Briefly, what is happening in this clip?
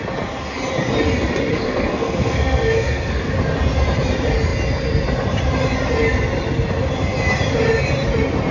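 Freight cars rolling past close by: a steady rumble of steel wheels on rail.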